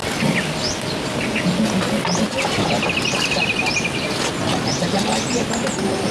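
Birds chirping and trilling in the background over a faint hiss, with a single sharp tap or click a little over two seconds in.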